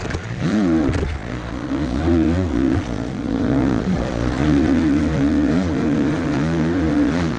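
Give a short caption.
KTM 350 XC-F four-stroke dirt bike engine, heard from the rider's helmet, revving hard and dropping again over and over as the throttle is worked through the trail.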